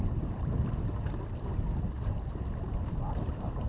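Wind buffeting the microphone over the wash of water along the hull of a sailboat under sail: a steady, uneven low rumble.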